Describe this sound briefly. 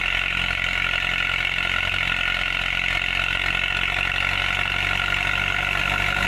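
Belarus tractor's diesel engine running steadily, driving a wheat thresher with a constant mechanical hum.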